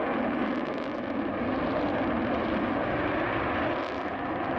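Avro Vulcan bomber's four Rolls-Royce Olympus turbojets, a steady jet noise as the aircraft flies past.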